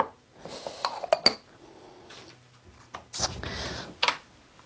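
Paint containers being handled on a work table: a sharp knock at the start, a few light clinks about a second in, then a brief rustle with a dull thud and one more click.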